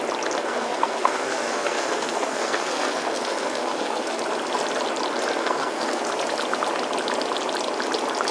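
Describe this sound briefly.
A pot of chili simmering on the stove: steady bubbling with faint pops.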